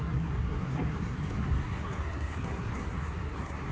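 Steady low background hum of outdoor noise, with one short faint whine from a puppy about a second in.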